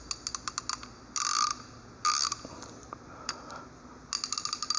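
Williams S-52EHLA 36-tooth 1/2-inch-drive ratchet clicking as it is worked back and forth. There is a run of separate pawl clicks, two short bursts of rapid clicking, and a quick run of clicks near the end.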